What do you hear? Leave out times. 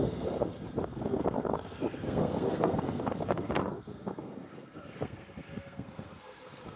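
Wind buffeting the microphone in uneven gusts, with a crowd's voices underneath.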